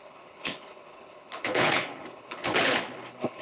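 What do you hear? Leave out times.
Mercedes Euklid Model 21 electromechanical calculator being operated.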